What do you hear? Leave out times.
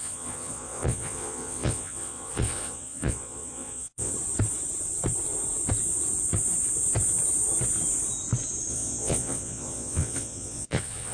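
A steady, high-pitched chorus of summer insects.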